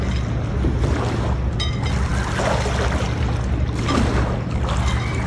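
Small waves of lake water lapping against a stone shore edge, over a low steady hum.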